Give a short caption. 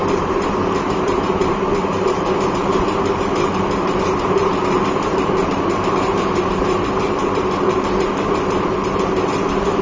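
Steady mechanical hum with a fast, even ticking, unchanging throughout.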